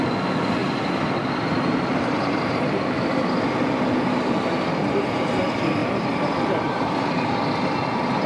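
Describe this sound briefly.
Steady crowd chatter mixed with a continuous engine-like running sound from a 1:14-scale RC Scania truck driving slowly.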